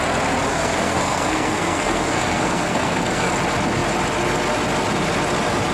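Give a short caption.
Engine of a four-wheel Ardco Rolligon all-terrain vehicle idling steadily.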